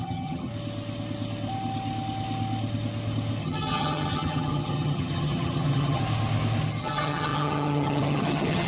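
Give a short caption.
Passenger train approaching and passing.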